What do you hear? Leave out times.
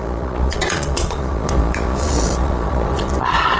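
Kitchen knife cutting into the crispy crackling skin of a roast pig's head (lechon baboy): scattered sharp clicks and crackles.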